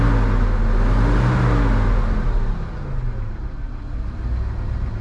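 Work truck's engine, just jump-started after sitting dead, revved twice with the pitch rising and falling, then settling to a steady idle about two and a half seconds in.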